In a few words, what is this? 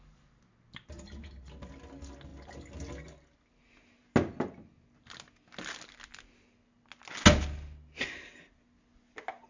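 sink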